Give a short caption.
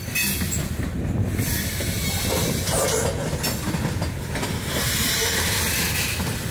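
Freight train of covered hoppers and tank cars rolling past close by: a steady low rumble of wheels on rail with clicking rail-joint clatter.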